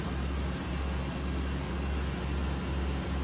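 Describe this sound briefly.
The two engines of a homebuilt light aircraft run with a loud, steady, pulsing drone, heard from inside the cockpit as the plane rolls along a grass strip after landing.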